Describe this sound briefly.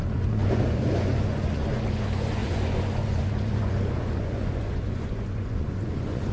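Fast river water splashing and washing against a rocky shoreline, with wind on the microphone swelling and easing in gusts.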